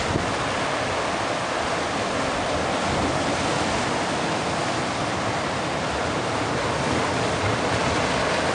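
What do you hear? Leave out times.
Rough sea surf washing and breaking against a stone breakwater in a steady rush, with wind buffeting the microphone.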